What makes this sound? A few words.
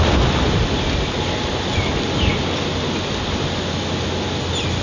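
wind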